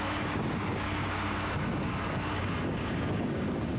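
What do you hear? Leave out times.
Fire truck aerial ladder's engine running steadily while the ladder is worked from its control panel, a loud even drone with a low hum under it.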